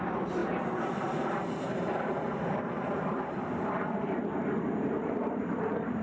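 Jet aircraft flying over, a loud, steady engine noise that holds at one level with no clear pitch.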